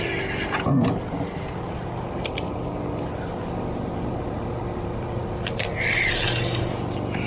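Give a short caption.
Steady low hum of a boat motor that slowly grows louder.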